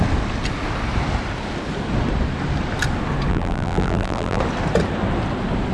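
Wind buffeting the microphone over choppy water lapping against a small boat, a steady rushing noise. A few light, sharp clicks sound about a half, two and a half and four and a half seconds in.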